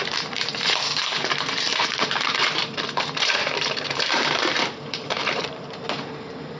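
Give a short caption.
Wrapper of a Topps Chrome trading-card pack crinkling and tearing as it is ripped open by hand.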